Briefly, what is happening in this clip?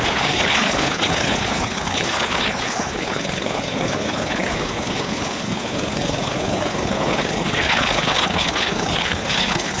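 Onboard sound of a 200cc Honda rental kart at race pace: its single-cylinder four-stroke engine revving up and down through the corners, loud and rasping under a heavy rushing noise.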